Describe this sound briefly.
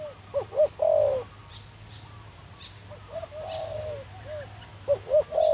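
Spotted dove cooing.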